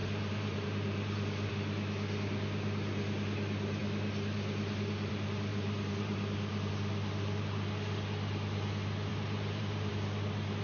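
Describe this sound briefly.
Truck-mounted borewell drilling rig running steadily with a deep, unchanging drone, while compressed air blows water and slurry up out of the bore with a rushing hiss. The bore has struck so much water under pressure that drilling cannot go on.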